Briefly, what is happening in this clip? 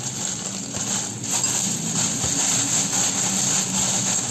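Plastic-gloved hands handling sushi filling and rolling it in a bamboo mat: soft rustling and crinkling of the gloves with light clicks and taps from the mat.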